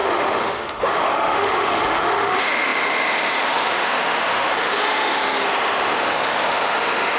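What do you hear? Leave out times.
Wells-Index vertical milling machine running a face mill across a metal part, a steady machining noise with the hiss of a coolant mist sprayer.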